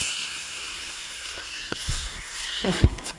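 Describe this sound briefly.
Electric hair clippers buzzing steadily as they cut through hair, with a few soft knocks of handling.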